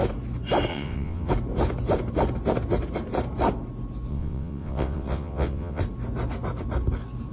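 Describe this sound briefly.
Colored pencil scratching on cloth in quick back-and-forth shading strokes, in louder bursts.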